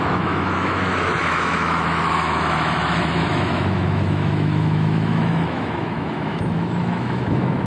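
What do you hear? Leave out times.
A diesel bus engine running close by with a steady low hum.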